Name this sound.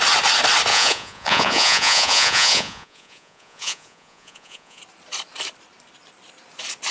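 sandpaper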